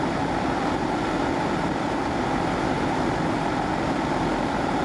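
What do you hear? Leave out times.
Pressurised kerosene stove (Primus-type babour) burner burning with a steady, even roar that does not change.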